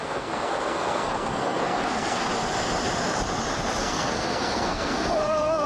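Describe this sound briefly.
Snow tube sliding fast down a packed-snow tubing lane: a loud, steady rushing of the tube scraping over snow and wind buffeting the microphone.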